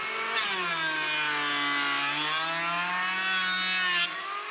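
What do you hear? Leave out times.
Moritsu 450-watt electric hand planer running and shaving a wooden plank. A high motor whine sags in pitch each time the blades bite into the wood and recovers as the cut eases, over several passes.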